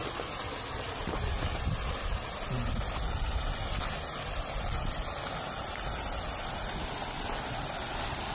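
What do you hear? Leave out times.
Steady rushing hiss of falling water from a small waterfall stream.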